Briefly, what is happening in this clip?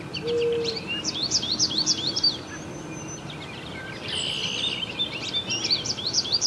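Outdoor birdsong: songbirds chirping in quick bouts of high trills, over a steady background of outdoor noise.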